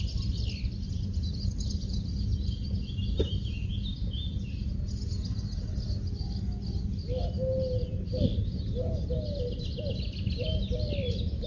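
Small birds chirping and twittering without a break, joined about halfway through by a dove cooing in short repeated low phrases, over a steady low background rumble.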